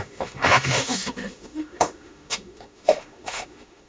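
Handling noise of a sheet of material and small kit pieces moved about in the hands: rustling for about the first second and a half, then three or four separate sharp clicks.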